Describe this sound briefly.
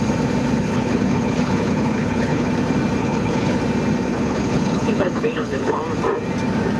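Steady engine and road drone heard inside a vehicle's cab cruising at highway speed, with a constant low hum.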